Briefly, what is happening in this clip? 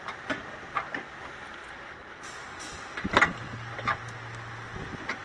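Sharp metallic knocks and clinks of a new lower control arm and its bolt being worked into the frame mount of a 2014 Dodge Charger. Scattered single knocks come first.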